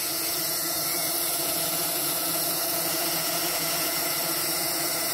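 Steady hiss of a colony of canudo stingless bees (Scaptotrigona) inside a bucket bait trap, heard close to its tube entrance.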